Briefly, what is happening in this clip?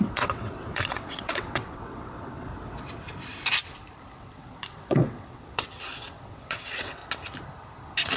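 Chopsticks clinking and scraping against small stainless-steel bowls and plastic food containers as side dishes are served out.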